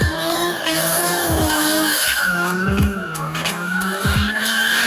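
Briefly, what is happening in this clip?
Aston Martin engine held at high revs while its rear tyres spin and squeal in a smoky burnout.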